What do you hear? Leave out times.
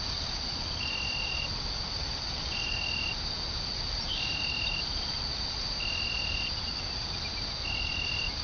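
Woodland insect chorus at dusk: a steady, high-pitched drone of crickets.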